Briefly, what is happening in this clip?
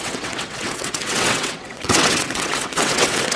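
Clear plastic bag and cardboard-box packaging crinkling and rustling as they are handled, with a few sharper crackles.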